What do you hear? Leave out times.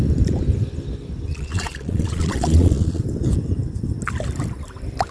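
Water lapping and sloshing against the rock at the shoreline, a steady low splashing.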